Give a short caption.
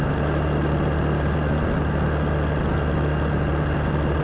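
Suzuki DL650 motorcycle's V-twin engine running at a steady cruising speed, a constant low drone with an even rushing noise over it and no changes in pitch.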